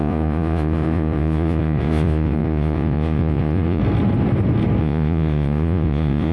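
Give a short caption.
Cabin sound of an Embraer 195's GE CF34-10E turbofan engines running at low taxi thrust as the jet rolls onto the runway: a steady rumble and rush with a thin engine whine.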